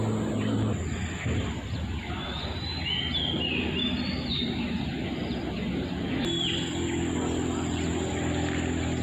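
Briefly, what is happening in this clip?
Outdoor ambience: birds chirping in short clusters among the trees, over a steady low hum and background noise.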